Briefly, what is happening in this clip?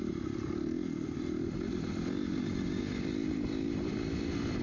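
Honda CRF250R's single-cylinder four-stroke engine being ridden hard, its revs rising and falling again and again through the gears.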